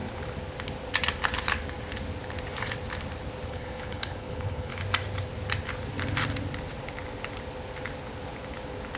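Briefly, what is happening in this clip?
Plastic pieces of a hand-built shape-mod puzzle made from a 3x3x2 Rubik's domino, clicking and clacking as its layers are turned by hand, in irregular runs of sharp clicks.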